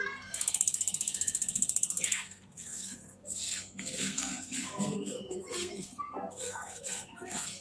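Mountain bike's rear freehub ratcheting as the rear wheel spins on the stand: a fast, even run of clicks lasting about two seconds. After it come irregular short rubbing strokes of a wet sponge wiping the tyre and rim.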